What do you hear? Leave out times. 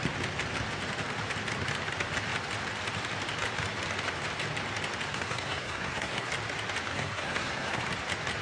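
Model freight train rolling past on sectional track: a steady, dense rattle and clicking of the cars' metal wheels over the rail joints.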